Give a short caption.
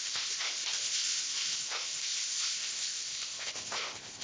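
Fried rice sizzling on a large flat metal pan while a metal spatula scrapes and clicks against the pan as it is stirred.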